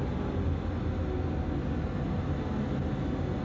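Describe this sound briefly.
Duewag B80D light-rail car running on its track, heard from inside: a steady low rumble of wheels and motors with a falling motor hum.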